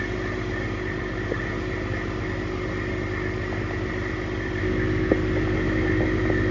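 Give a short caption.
Crane truck's diesel engine running steadily to power the hydraulic boom holding a suspended concrete septic tank, with a steady whine over the engine hum.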